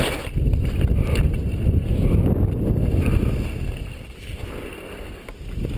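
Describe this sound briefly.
Wind rushing over a helmet-mounted camera and skis sliding on snow during a downhill ski run.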